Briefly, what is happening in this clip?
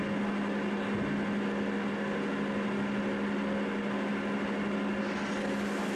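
CNC roll turning lathe cutting grooves into a metal roll: a steady machine hum under dense cutting noise.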